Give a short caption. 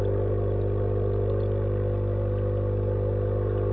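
Steady electric hum of the tank's pump, heard with the microphone underwater, with a few faint ticks.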